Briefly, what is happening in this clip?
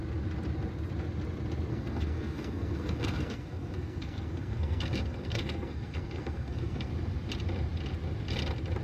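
Steady low rumble of vehicle noise heard inside a Mercedes-Benz V-Class van's cabin.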